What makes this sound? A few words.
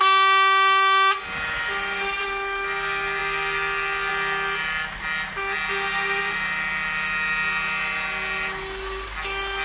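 truck horn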